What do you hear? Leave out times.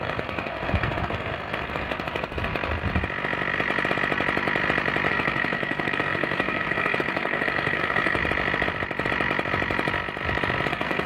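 An engine idling steadily, with dull thumps of hand digging and scraping in the trench through the first two-thirds.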